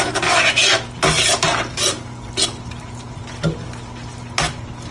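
A utensil stirring and scraping through a thick cream sauce with sausage and vegetables in a non-stick pan: a run of wet scrapes for the first two to three seconds, then quieter with a couple of light knocks.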